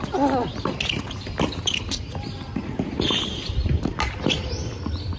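Tennis serve and rally on a hard court. The first racquet strike on the serve comes with a short vocal grunt, then a run of sharp racquet-on-ball hits and ball bounces is traded back and forth, spaced unevenly.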